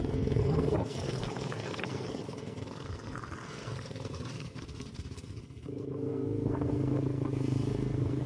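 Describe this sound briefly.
Motorcycle engine pulling away and running under way, heard from the pillion seat.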